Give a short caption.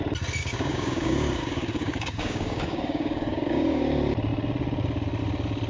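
Off-road dirt bike engine heard from the rider's own bike, running on and off the throttle as it picks its way along a rough trail.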